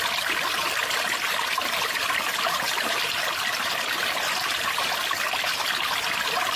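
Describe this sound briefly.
Small mountain stream trickling and splashing over a little rocky cascade, a steady, unbroken water sound.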